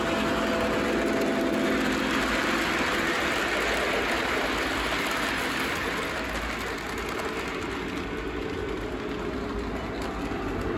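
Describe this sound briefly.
Lionel O-gauge toy trains running on three-rail track.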